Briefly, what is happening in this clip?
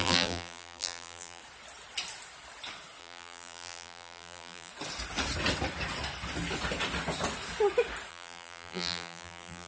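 Two dogs play-wrestling on a wooden floor: scattered claw clicks, bumps and scuffling.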